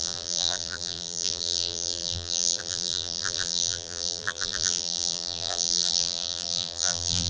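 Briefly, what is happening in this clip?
Birds chirping in a steady, dense chorus.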